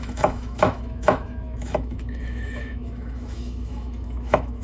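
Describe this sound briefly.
A chef's knife chopping garlic cloves on a wooden cutting board, making sharp knocks of the blade on the board.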